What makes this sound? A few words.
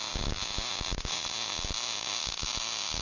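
welding arc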